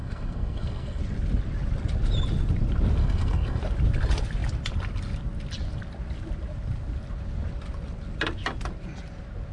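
Wind buffeting the microphone, a loud uneven low rumble, with a few sharp clicks about eight and a half seconds in.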